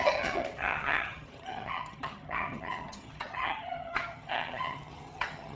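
A dog yipping and whining in a string of short, high calls, about two a second, with a few sharp clicks in between.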